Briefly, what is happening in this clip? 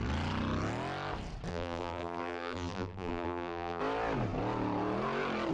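Formula Offroad buggy's race engine revving hard in repeated throttle bursts as it climbs a steep gravel slope. The pitch sweeps up and falls back with each burst, first in a few short blips.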